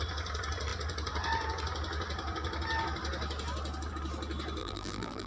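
An engine running steadily with a low, rapid throb, under a general outdoor din.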